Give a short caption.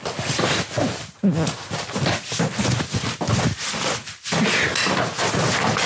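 A man pulling off a jacket: continuous fabric rustling and scuffing.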